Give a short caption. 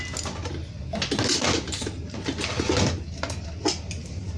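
A bundle of computer power supply wires with plastic connectors being handled and knocked against the open power supply and the table.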